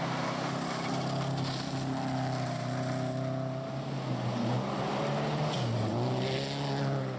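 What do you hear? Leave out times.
Rally cars driven hard on a loose gravel stage, engines revving up and dropping off several times as they shift gears and lift for corners, with the noise of tyres on gravel.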